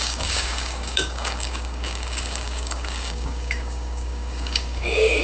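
Metal chopsticks handling food in a ceramic bowl, with one sharp ringing clink of chopstick on ceramic about half a second in and a brief softer sound near the end.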